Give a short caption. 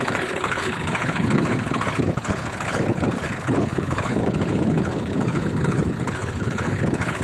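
Farm tractor's diesel engine running steadily as the tractor drives across a field, with an even rapid chugging pulse.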